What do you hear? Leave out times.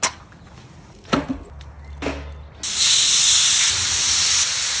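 Skirt steak and shrimp sizzling on a fire pit's sear plate over a wood fire.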